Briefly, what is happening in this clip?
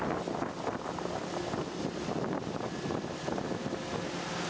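Claas self-propelled forage harvester chopping maize, with a tractor pulling a trailer alongside: a steady diesel engine drone at an unchanging pitch.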